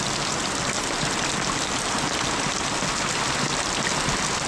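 Heavy rain: a steady hiss of rainfall, with water streaming off the roof edge and splashing down in many small drops.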